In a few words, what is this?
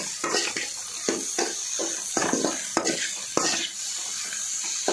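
stirring pan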